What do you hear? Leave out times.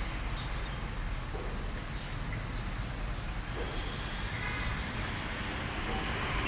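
Insect chirping in a regular rhythm.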